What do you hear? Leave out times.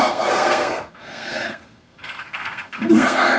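A man breathing hard through a strenuous chest exercise on a spring bar: three loud, breathy exhales.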